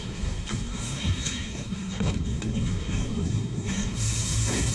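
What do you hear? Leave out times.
Squeegee and hard card being pushed across wet window glass: scattered squeaks, scrapes and taps as water is cleared off the glass.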